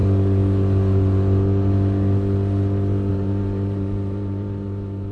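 Yamaha 20 hp outboard motor running at a steady high throttle, pushing a small boat across the water. It holds one even pitch and fades a little toward the end.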